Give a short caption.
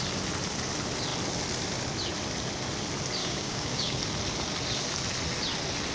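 Steady outdoor ambience.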